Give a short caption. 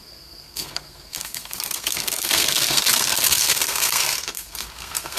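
Clear plastic packaging bags crinkling and rustling in two long spells while hair claw clips are handled and unwrapped, with a few sharp clicks in between.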